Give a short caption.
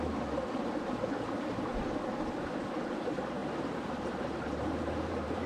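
Water of a stream running steadily, with a low rumble coming and going underneath.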